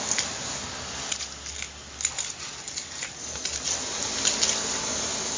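Scales being scraped off a whole fish lying in a steel plate with ice: a run of short, irregular rasping scrapes and clicks.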